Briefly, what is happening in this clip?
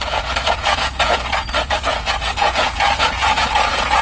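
Pestle grinding and scraping round a wide earthenware mortar (cobek), working petis dressing into a paste with quick, gritty strokes.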